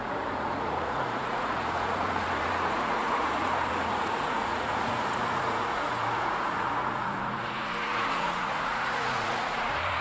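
Steady rushing road noise from cycling along wet tarmac beside traffic, tyre and wind noise mixed with passing cars. The rush turns brighter about seven and a half seconds in.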